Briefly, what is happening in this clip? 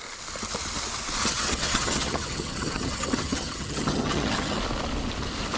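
Wind buffeting the microphone over the rumble of mountain-bike tyres on a dirt trail.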